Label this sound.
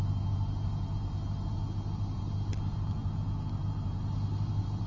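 aircraft engine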